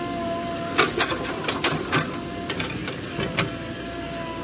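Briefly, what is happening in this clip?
JCB 3DX backhoe loader at work: a steady whine from the running engine and hydraulics, broken by sharp metallic clanks of the bucket.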